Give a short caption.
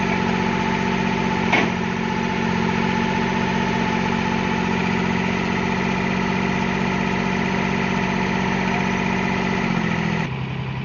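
Nissan N220 mini excavator's engine running steadily.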